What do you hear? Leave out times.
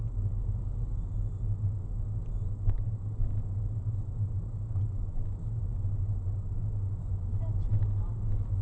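Steady low rumble of a car's engine and tyres heard from inside the cabin while driving at low speed, with a few faint clicks.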